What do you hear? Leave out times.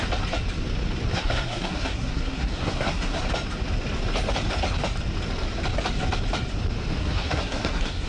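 Class 50 locomotive's English Electric 16-cylinder diesel working hard under power, heard from an open window of the coach behind it. Wheels clack steadily over the rail joints and wind buffets the microphone.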